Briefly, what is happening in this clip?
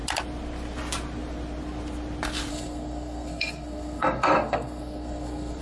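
Scattered sharp clicks and clinks of wooden chopsticks against a ceramic plate and plastic-wrapped foam food trays being handled on a kitchen counter.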